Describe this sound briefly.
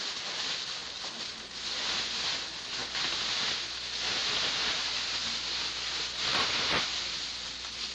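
White plastic sack rustling and crinkling in uneven bursts as it is ruffled.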